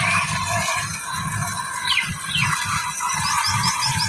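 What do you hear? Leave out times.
Small birds chirping faintly: a few scattered short calls.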